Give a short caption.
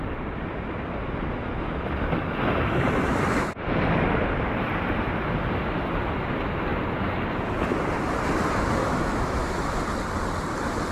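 Sea surf breaking and washing over shoreline rocks, with wind buffeting the microphone.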